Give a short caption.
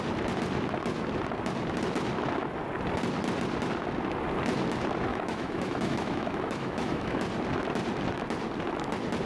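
Fireworks going off without a break.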